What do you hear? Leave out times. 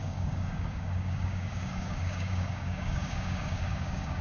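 Kubota DC70 rice combine harvester running as it cuts. Its diesel engine makes a steady low hum, with the whir of the cutting and threshing gear above it, and the whole sound grows steadily louder as the machine comes closer.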